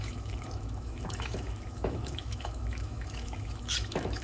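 Penne in a thick creamy cheese sauce being stirred in a frying pan: soft wet squelches and small clicks of the utensil, with a sharper click about four seconds in, over a low steady hum.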